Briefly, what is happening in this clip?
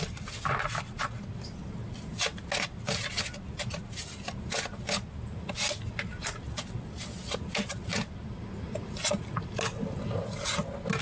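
A tarot deck being shuffled by hand. Irregular flurries of rustling and flicking cards come with pauses between them.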